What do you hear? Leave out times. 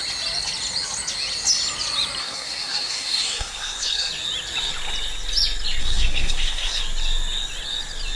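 Outdoor ambience with birds chirping.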